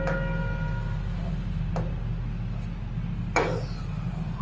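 A few faint, light ticks of chalk against a blackboard during writing, spaced a second or two apart; the clearest comes about three and a half seconds in. A low steady hum of room noise lies under them.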